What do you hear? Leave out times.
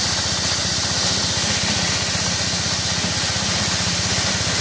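Belt-driven multi-crop thresher shelling maize cobs, powered by a small single-cylinder stationary engine. The engine runs at a steady drone under a continuous hiss from the threshing drum and the grain.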